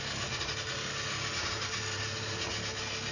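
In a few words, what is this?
toy Dalek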